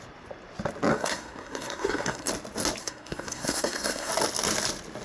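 A 2020 Bowman Mega box of trading cards being opened by hand: a few sharp clicks and taps of cardboard and cards, then a longer rasping tearing and crinkling of the packaging about three seconds in.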